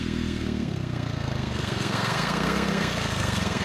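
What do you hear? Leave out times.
Cyclekart's small engine running.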